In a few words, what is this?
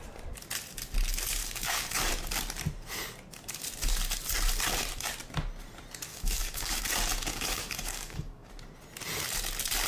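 card pack wrapper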